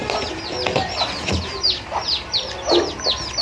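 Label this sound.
bird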